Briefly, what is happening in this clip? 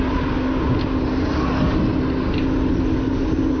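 Motorbike engine running steadily at cruising speed.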